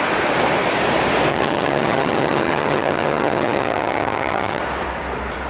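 Sea surf washing onto the shore, a rushing swell that builds to its loudest about two and a half seconds in and then eases away. A faint low throbbing at a steady rhythm starts near the end.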